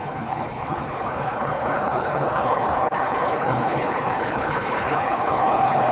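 Diesel engine sound of an Irish Rail 141 class locomotive, played by the model's DCC sound decoder through small sugar-cube speakers. It runs steadily and grows louder as the model approaches, loudest about six seconds in.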